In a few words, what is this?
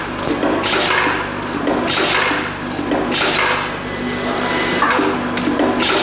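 food forming machine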